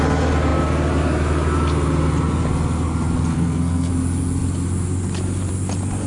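Departing aircraft's engines: a steady low drone with a few held tones, slowly fading away.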